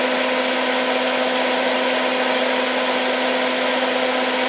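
Hakko soldering smoke absorber's fan running steadily: an even airy hiss with a low hum.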